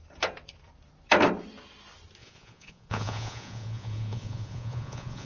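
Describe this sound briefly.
Hands pulling a wire through plastic cable loom and working among the wires in an electrical box: rustling, scraping and a few sharp clicks.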